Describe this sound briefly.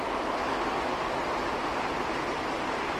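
Steady rolling rumble of a long G-scale model freight train's wheels running along the track, many cars passing in an unbroken stream.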